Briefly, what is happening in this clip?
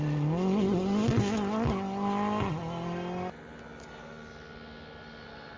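Rally car passing at speed, its engine revving up and down through gear changes with a few sharp cracks. The sound swells.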